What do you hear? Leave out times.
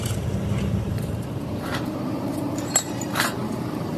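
Metal clinks and knocks of hoist chains and a truck rear axle housing being handled onto a steel stand.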